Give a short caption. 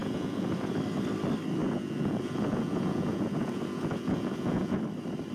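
Dirt bike engine running loud under the rider, its pitch climbing several times as it is throttled up and eased off.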